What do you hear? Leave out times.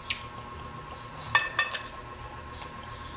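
Metal spoon clinking against a ceramic plate as food is laid onto it: a few scattered sharp clinks.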